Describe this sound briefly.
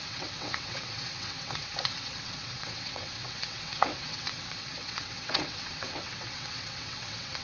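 Chopped asparagus and onion sizzling steadily in butter in a frying pan, with irregular clicks and scrapes now and then as a wooden spoon stirs them against the pan.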